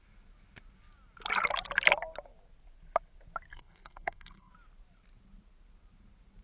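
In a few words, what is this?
water splash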